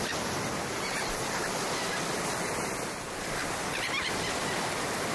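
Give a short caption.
Waterside ambience: a steady wash of water with scattered short bird calls.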